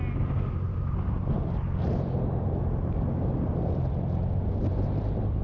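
Motorcycle engine running steadily while riding along at speed, with wind rushing over the microphone.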